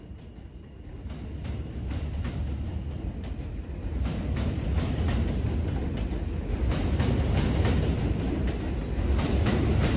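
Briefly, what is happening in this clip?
R160 subway trains on an elevated steel line.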